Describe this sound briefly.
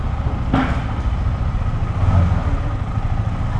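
KTM 390 Adventure's single-cylinder engine running, a steady low rumble with road and wind noise.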